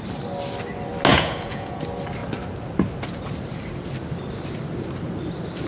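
An axe strikes a log on a wooden chopping block, one loud, sharp crack about a second in, followed about two seconds later by a lighter knock.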